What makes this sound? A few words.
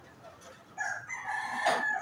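rooster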